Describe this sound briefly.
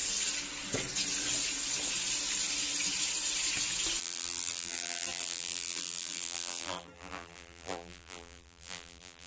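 Bathroom tap running into a sink with a steady rush of water and occasional splashes and knocks.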